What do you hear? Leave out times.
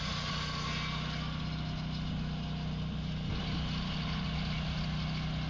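Gasoline engine of a Lucas portable swing blade sawmill running steadily at speed while the blade saws a walnut log, the sound shifting a little a couple of times as the load changes.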